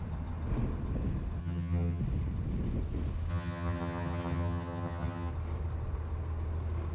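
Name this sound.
machine hum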